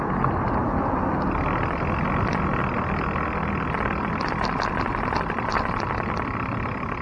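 Steady wind and road noise of a bicycle riding along a paved road, with a quick run of clicks and rattles starting about four seconds in and lasting a couple of seconds.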